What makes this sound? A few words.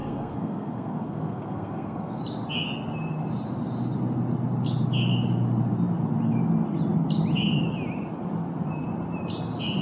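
bird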